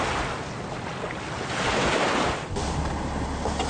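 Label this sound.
whoosh effect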